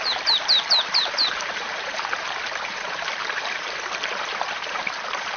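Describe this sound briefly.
Steady running-water sound of a stream.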